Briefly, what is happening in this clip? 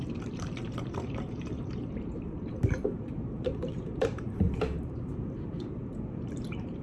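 Liquid poured and dripping into a glass flask, with scattered clicks and knocks of the bottle and glass being handled.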